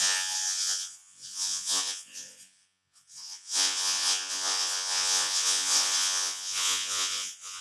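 Clear plastic zip bag crinkling as it is handled and pulled open, with a short pause about two and a half seconds in.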